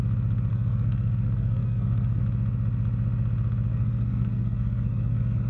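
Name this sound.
aircraft engine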